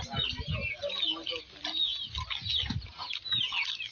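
Chickens clucking and chirping, with many short calls overlapping.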